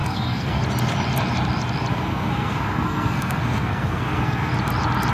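Steady low outdoor rumble, with a few faint light clicks from small metal puzzle pieces being turned in the fingers.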